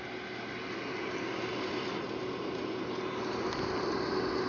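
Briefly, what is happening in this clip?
Philco air fryer's fan running with a steady hum and rush of air, working again after a blown fuse was replaced.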